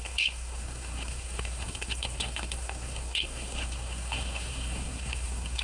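Small sharp metallic clicks from watchmaker's tools and small parts being handled at a pocket watch movement: two distinct clicks, one about half a second in and one a little over three seconds in, with faint light tapping between them. A steady low hum runs underneath.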